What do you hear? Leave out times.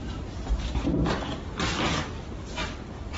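A few faint, short knocks and rustles: the metal mixing bowl of a Thermomix food processor being handled and set aside, and a bag of flour being picked up.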